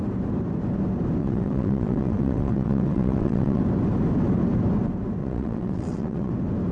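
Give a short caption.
Steady low rumble of road and engine noise heard inside a moving car's cabin at cruising speed.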